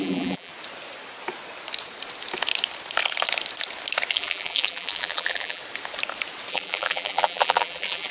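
Thick tomato sauce poured in a thin stream onto chopped vegetables in a clay pot: a dense run of small wet crackles and spatters. A steady low background noise cuts off about half a second in.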